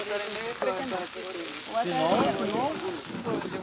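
Voices talking over chopped meat frying on a flat-top griddle.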